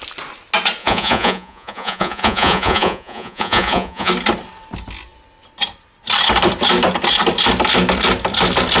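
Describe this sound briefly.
Socket ratchet wrench clicking fast as a nut is run down on a bolt holding a ski widener to a snowmobile ski. It goes in two long runs.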